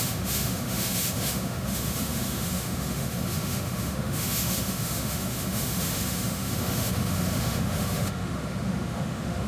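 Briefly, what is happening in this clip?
Large stockpot of chicken and ginseng broth at a rolling boil: a steady bubbling rumble with sputtering pops, over a faint steady hum.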